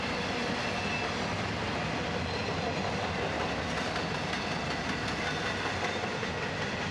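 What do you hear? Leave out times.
Intermodal well cars of a long freight train rolling past: a steady, loud rumble and clatter of steel wheels on the rails.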